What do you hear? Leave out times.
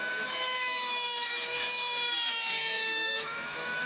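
Handheld rotary tool running at a high whine.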